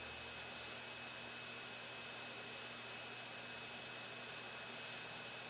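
Steady electrical hiss with a thin high-pitched whine and a faint low hum: background room tone with no other sound.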